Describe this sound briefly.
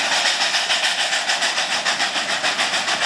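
Two narrow-gauge Mikado steam locomotives, a K-37 leading a K-36, working hard upgrade as the train passes: a steady mix of exhaust and steam hiss with the running of the train on the rails.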